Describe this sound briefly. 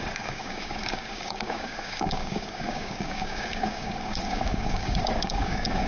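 Mountain bike riding on a dirt trail: a steady rumble of tyres rolling over the ground.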